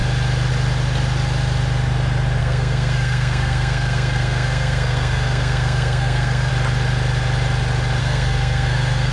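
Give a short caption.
Portable bandsaw sawmill's engine running steadily.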